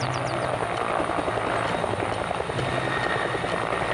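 Huey-type two-bladed helicopter hovering low, its main rotor beating out a rapid, even blade slap over a steady high whine.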